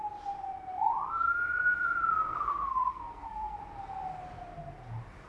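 An emergency-vehicle siren wailing as a single tone: it falls, sweeps quickly back up about a second in, then slowly falls again, loudest in the middle and fading near the end.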